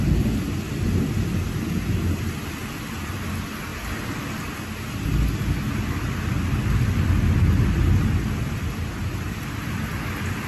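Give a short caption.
Steady rain with two rumbles of thunder.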